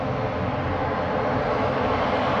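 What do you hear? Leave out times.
ATR 72-600's twin Pratt & Whitney PW127 turboprop engines and propellers running as the aircraft taxis on the runway after landing.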